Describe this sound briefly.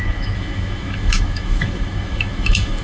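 A few faint, sharp clicks and taps as an electrolytic capacitor on its wire leads is bent and fitted against a circuit board by hand.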